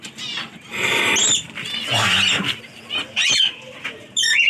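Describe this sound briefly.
Small parrots, mostly peach-faced lovebirds, chirping and squawking in many short, sharp calls.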